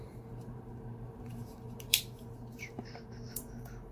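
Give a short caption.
Plastic wrap being cut and pulled off a product box.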